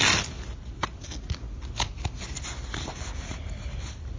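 Pokémon cards and sealed booster packs being handled: one loud rustling swipe just after the start, then light rustles, crinkles and small clicks of the packs and cards.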